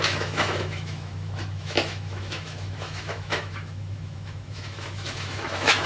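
Several short rustles and knocks of something being handled, the loudest near the end, over a steady low electrical hum.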